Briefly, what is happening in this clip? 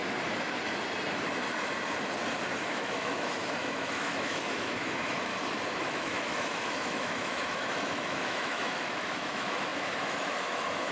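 Intermodal freight train of highway trailers on flatcars rolling past a grade crossing: a loud, steady running noise of steel wheels on the rails, with no break.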